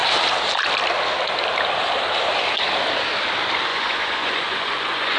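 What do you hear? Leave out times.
Shallow river water running steadily.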